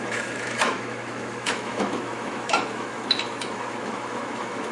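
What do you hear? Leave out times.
Drill press with a tapping head running steadily while holes are tapped, with irregular sharp metallic clicks and clinks from the tapping head and the work being moved in the small drill-press vise.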